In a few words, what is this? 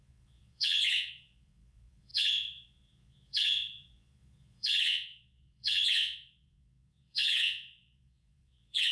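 budgerigar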